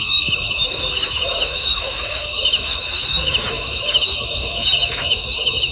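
Night chorus of crickets and other insects: steady, high-pitched chirping with a regular pulse.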